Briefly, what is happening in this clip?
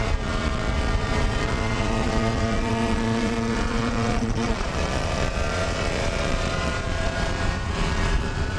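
Spec Miata's four-cylinder engine running hard under race load, heard from inside the stripped cabin with road and wind noise.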